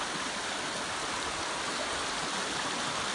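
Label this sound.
waterfall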